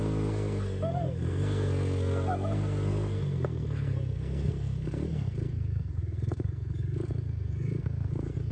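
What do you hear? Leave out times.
ATV engine running under a rider.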